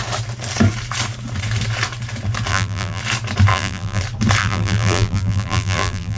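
Foil trading-card pack wrapper being torn open and crinkled by hand: a faint, irregular string of crackles.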